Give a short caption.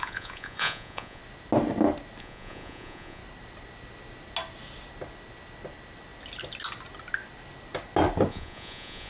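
Ceramic teacups being handled on a table: a scattering of sharp clinks and knocks.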